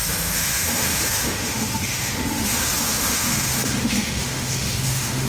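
Kitchen tap running steadily into a sink.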